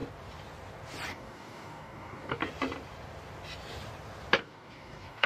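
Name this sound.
camp table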